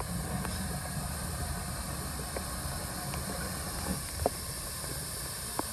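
Steady hiss of heavy rain with scattered sharp drips, over a low rumble as GWR large prairie tank locomotive 5199 rolls slowly into the platform.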